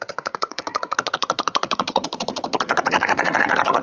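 A man imitating a helicopter's rotor with his mouth: a fast, even chatter of tongue-and-lip syllables ('ta-ka ta-ka') that turns voiced and louder about three seconds in ('da-ga da-ga').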